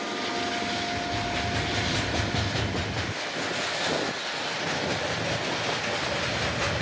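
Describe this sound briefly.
A train passing close by, its wheels clattering rapidly over the rails above a steady low rumble.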